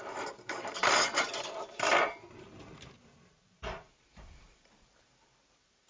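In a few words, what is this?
kitchen utensils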